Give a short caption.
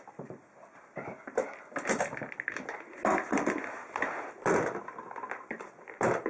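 A large hollow plastic ball being pawed and nosed about by a small dog, knocking against a metal tabletop.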